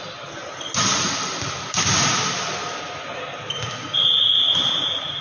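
A volleyball slapping hard on the sports-hall floor twice, a second apart, each smack ringing in the big hall, then the referee's whistle blowing one steady blast of about two seconds near the end, the signal for the serve.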